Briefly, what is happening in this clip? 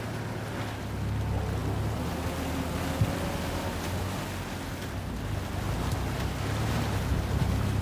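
Off-road 4x4's engine running steadily as it wades through a shallow river, with water rushing and splashing against the vehicle.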